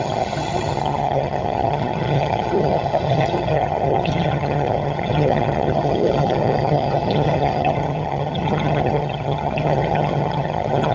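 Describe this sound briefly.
Scuba diving heard underwater through a camera housing: a steady muffled gurgle of exhaled regulator bubbles and water noise.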